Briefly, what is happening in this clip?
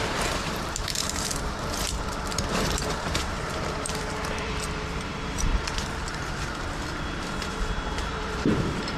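A crane's engine running steadily, with scattered sharp knocks through it.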